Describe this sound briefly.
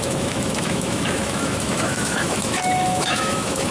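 Open fire burning at the base of two 275-gallon plastic totes: a steady rush with dense crackling and popping that grows louder as the flames build.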